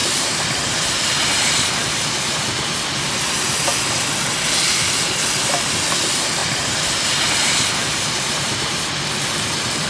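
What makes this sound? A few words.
stew pot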